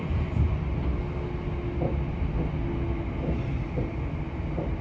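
Merseyrail electric train running along the track, heard from inside the carriage: a steady low rumble with scattered clicks from the wheels and a faint steady hum.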